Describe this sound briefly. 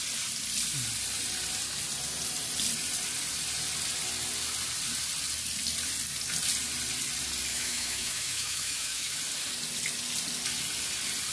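Kitchen tap running steadily into a stainless steel sink, the stream splashing over hands as raw prawns are rinsed under it.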